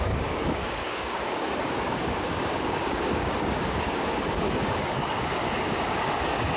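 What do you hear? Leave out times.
Fast-flowing river water rushing down, a steady, even rush.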